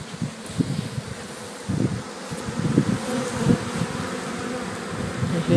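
A honeybee swarm buzzing around a wooden hive as it is moved in, the hum swelling and fading as bees fly close.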